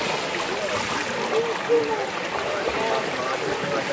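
Pool water splashing and churning as several swimmers surface and swim, a steady rush of water, with faint voices in the background.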